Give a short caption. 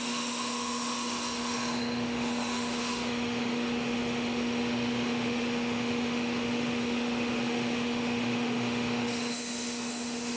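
Table saw running steadily and cutting through a 3/4-inch veneered plywood panel on a crosscut sled to square its edge, a steady motor hum under the rushing noise of the blade in the wood.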